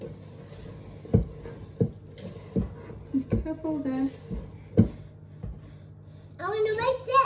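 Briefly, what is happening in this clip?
Fork mixing cake batter in a stainless steel mixing bowl, with scattered clicks and scrapes of metal on metal.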